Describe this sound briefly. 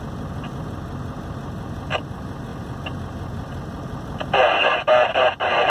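Two bursts of two-way radio chatter, narrow and tinny, cutting in and out.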